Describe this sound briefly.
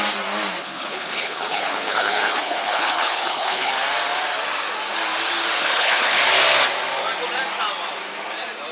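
Rallycross cars' engines revving hard and dropping back with gear changes as they drive the loose-surface track, the pitch climbing and falling several times.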